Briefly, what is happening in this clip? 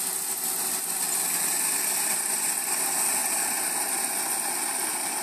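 Kubota PRO588-IG combine harvester running steadily while harvesting rice, its engine and threshing machinery making a continuous mechanical drone with a hissing high end.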